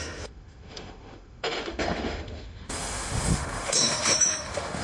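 BMX bike ridden on pavement: tyre noise with clicks and knocks from the bike, and a short high-pitched squeal about four seconds in. The sound breaks off and changes abruptly several times, as short clips are spliced together.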